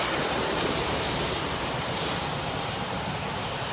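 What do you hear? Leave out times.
Diesel locomotive hauling a passenger train: the engine rumble grows as it approaches and is loudest as it passes, with wheels clicking over rail joints.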